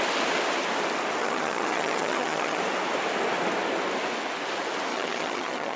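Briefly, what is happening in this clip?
Ocean surf.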